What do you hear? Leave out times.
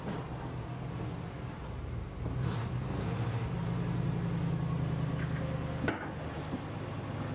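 Cadillac 4.9 L V8 engine revving hard again and again while the car spins its wheels and slides through mud and snow.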